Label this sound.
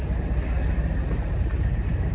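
engine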